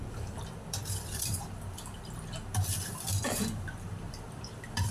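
Steel ladle stirring a thin milk pudding mixture in a steel pot, lifting it and pouring it back, with a few short clinks of metal on metal against the pot.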